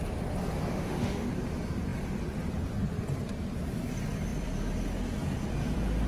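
Car driving along a town road, heard from inside the cabin: a steady low rumble of engine and tyres that grows louder about four and a half seconds in.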